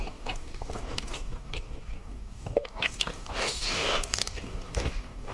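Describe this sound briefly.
Close-miked biting and chewing of an egg tart's crisp pastry shell: many small crunches and clicks of the mouth.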